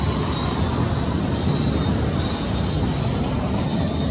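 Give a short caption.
Steady low background rumble with a faint thin high tone above it, and no distinct events.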